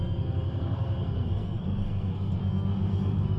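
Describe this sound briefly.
VDL Citea LLE 120 city bus driving, its engine and drivetrain running steadily with a low hum and rumble.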